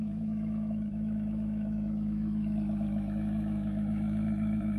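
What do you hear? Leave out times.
Car engine idling steadily.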